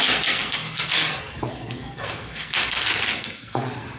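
Plastic seasoning sachet crinkling as seasoning is shaken out of it, a few short scattered rustles and clicks.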